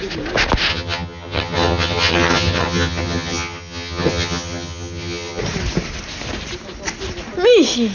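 Scattered knocks and rustles, then a house cat meows once near the end, the loudest sound here, its pitch rising and then falling.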